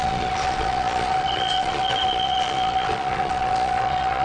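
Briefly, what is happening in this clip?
Railway level-crossing warning alarm sounding one steady, unbroken high tone, the signal that a train is approaching and the crossing is closed.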